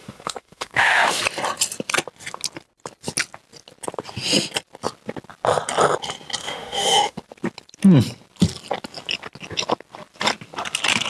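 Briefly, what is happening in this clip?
Close-up eating sounds: many sharp, crisp crunches and chewing as fried snacks and papad are bitten.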